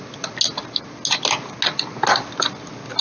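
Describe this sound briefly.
Small plastic wire connectors of the locking cable being fiddled with and pushed into the header on an AutoSlide door opener's control board.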